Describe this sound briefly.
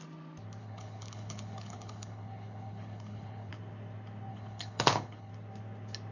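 Scattered light clicks and metallic taps of hand tools and parts during assembly of a chainsaw attachment on an angle grinder: a screwdriver turning the chain-tension screw and a socket wrench tightening the bar nuts.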